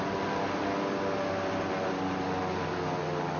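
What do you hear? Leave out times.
Airboat's engine and air propeller running at speed, a loud steady drone.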